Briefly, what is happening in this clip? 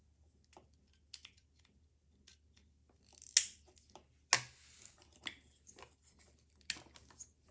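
Sharp plastic clicks and taps from bulb sockets being twisted, removed and handled against the back of a plastic headlight housing, about half a dozen loud ones spread out with smaller ticks between, over a faint steady low hum.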